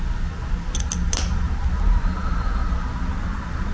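A few small clicks from the screw cap of a Merit Shade Slick tinted lip oil bottle being twisted open, the last and sharpest about one and a half seconds in, as the applicator is drawn out.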